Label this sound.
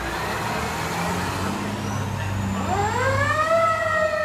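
siren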